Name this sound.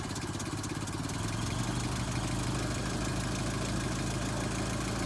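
car engine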